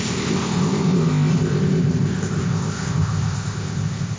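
An engine running with a steady, even hum that fades somewhat after about three seconds.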